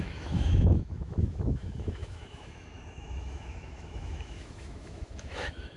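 Driver's door of an SUV being opened, with a few low thumps and handling knocks about half a second in, then quieter rustling handling noise.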